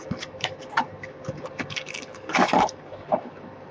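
Small cardboard box being opened and unpacked by hand: a string of light, irregular clicks and scrapes of cardboard flaps and insert being handled, with one longer, louder rustle a little under three seconds in.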